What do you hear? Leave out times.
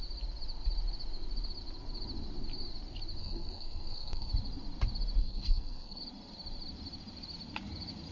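Insects chirping in a steady, high, fast-pulsing trill.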